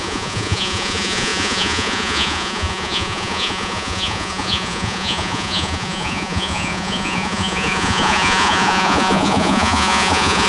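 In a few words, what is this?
crossing bell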